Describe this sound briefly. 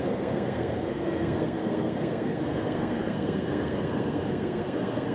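E7 series Shinkansen train running past on the rails: a loud, steady rolling rumble with a faint steady high whine over it.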